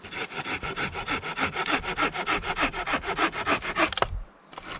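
Hand saw cutting through wood in quick, even back-and-forth strokes, stopping about four seconds in, then starting again briefly near the end.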